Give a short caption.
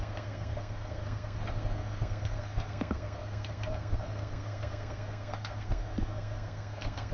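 Scattered faint computer mouse clicks over a steady low hum.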